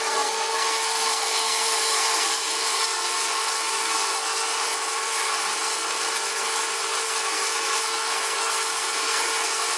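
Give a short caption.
3D-printed Pelton turbine running on hose water, spinning freely with no load on its DC motor generator: a steady whine from the spinning wheel and motor over the even hiss of the water jet spraying inside the housing.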